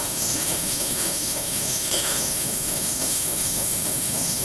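Sliced bitter gourd with fried onions and dried chillies sizzling in oil in a black iron karahi, stirred and scraped with a metal spatula a few times a second over a steady sizzle.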